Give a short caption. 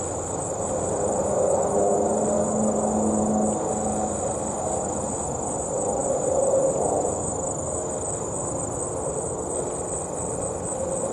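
A steady, high-pitched chorus of field insects trilling without a break, over a faint low background rumble.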